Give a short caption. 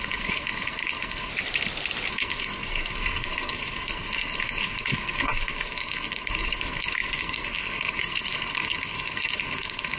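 Underwater ambience heard through a GoPro's waterproof housing: a steady hiss with constant fine crackling and scattered clicks.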